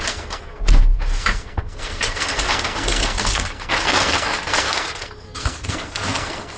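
A sharp knock about half a second in, then a clear plastic packing bag crinkling and rustling as it is handled, stopping near the end.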